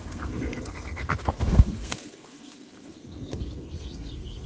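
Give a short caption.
Rustling and brushing in long grass as dogs sniff around in it.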